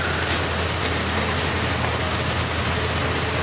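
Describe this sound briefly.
Steady high-pitched chorus of field insects trilling without a break.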